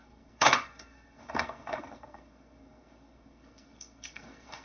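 Tableware being handled: a sharp clatter about half a second in, a weaker one about a second later, and light clicks near the end.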